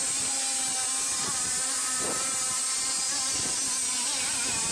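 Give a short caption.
Radio-controlled racing boats, an outrigger and a hydroplane, running flat out across the water: a steady, high buzzing motor whine with a slightly wavering pitch.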